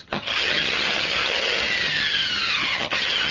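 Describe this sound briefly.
Handheld power drill boring a hole through a solar panel's metal frame with a larger bit, its motor speed rising and falling as the trigger is eased, with two brief stops. Light clicks and handling noises come first, as the bit is fitted.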